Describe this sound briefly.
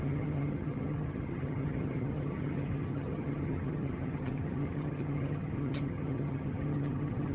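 A road vehicle driving at a steady speed: continuous tyre and road noise under a steady engine hum, with an occasional faint click.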